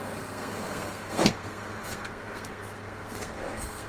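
Utility knife cutting through thick mattress foam, a low steady scraping with one short, louder noise about one and a half seconds in.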